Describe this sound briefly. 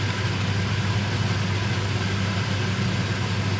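A steady low hum with a faint hiss, like a small motor running.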